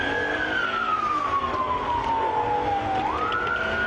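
Police siren wailing: the tone holds high, slides slowly down over about three seconds, then sweeps quickly back up near the end. Road and engine noise of the moving car lies underneath.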